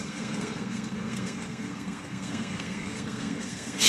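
A steady, low mechanical drone without any clear change or distinct event.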